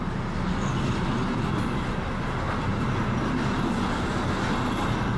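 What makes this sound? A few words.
train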